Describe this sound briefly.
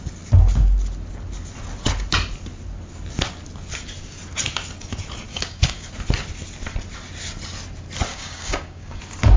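Gloved hands handling album packaging and stiff printed cards: a steady run of paper rustles, slides and light taps as cards are lifted out, shuffled and laid down.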